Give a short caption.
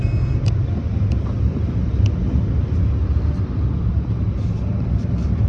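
Steady low rumble of automatic tunnel car-wash machinery, heard muffled from inside the car's cabin.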